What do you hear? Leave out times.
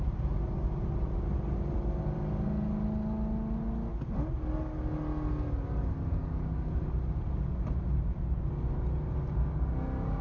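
C5 Corvette Z06's V8 heard from inside the cabin on track, rising and falling in pitch as it pulls through the corners.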